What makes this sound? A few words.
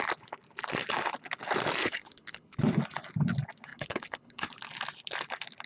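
foil wrapper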